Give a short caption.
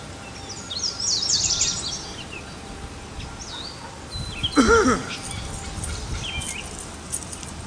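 Outdoor yard ambience: songbirds chirping in short bursts.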